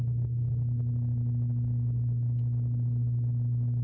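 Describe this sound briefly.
Steady, loud drone of an ATR 72-600's Pratt & Whitney PW127M turboprop and six-blade propeller at takeoff power, heard inside the cabin beside the engine.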